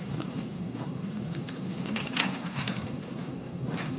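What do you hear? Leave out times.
Newspaper rustling and crinkling as a sheet is opened out and smoothed flat onto a plant-press stack, in several faint scattered rustles.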